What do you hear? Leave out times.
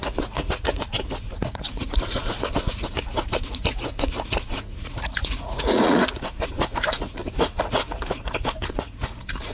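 Close-miked eating of thick noodles in a spicy sauce: wet chewing and mouth clicks throughout, with several louder slurps of noodles at intervals.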